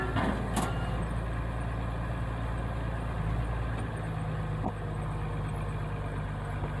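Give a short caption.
Tractor engine running steadily while a New Holland pull-type bale wagon picks up small square hay bales.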